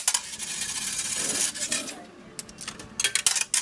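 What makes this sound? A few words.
coins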